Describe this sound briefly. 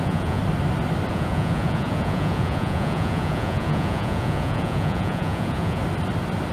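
Deep bass brown noise: the rumble of beach surf heard from inside, steady and even with no separate wave swells or breaks standing out.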